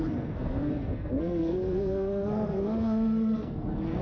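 KTM 85 cc two-stroke motocross engine under hard riding, revving up and back in short bursts. From about one and a half seconds in it holds one long, climbing rev, which cuts back sharply near the end before another short rev.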